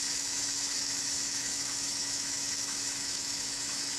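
The Kodak Retina IIIc's Synchro-Compur leaf-shutter self-timer escapement buzzing steadily as it runs down, working smoothly, and stopping near the end.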